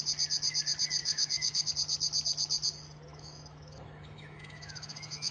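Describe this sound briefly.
River warbler singing.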